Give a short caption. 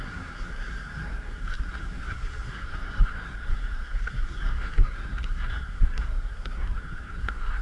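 Skis gliding over groomed, packed snow, heard as a low rumble with frequent knocks and bumps, muffled through a GoPro's housing.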